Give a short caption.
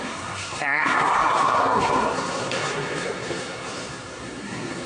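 Indistinct voices talking in a large echoing hall, with a few sharp thuds and knocks scattered through.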